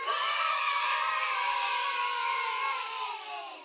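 A group of children cheering together in one long held shout that starts abruptly, then sags in pitch and fades away over the last second.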